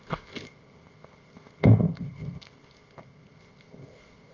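Sips and swallows of fizzy melon cream soda drunk from a can, with one sudden, louder short sound a little under two seconds in.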